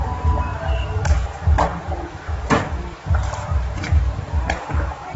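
About five scattered sharp clicks and light knocks from a TV's circuit board, its wire connectors and chassis being handled, over a steady low rumble.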